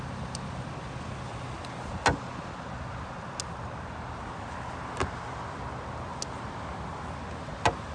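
Sharp clicks of a handheld paint (coating) thickness gauge's probe being set against a truck's painted metal body panels while taking readings. There are three louder clicks roughly every three seconds, with fainter ones between, over steady outdoor background noise.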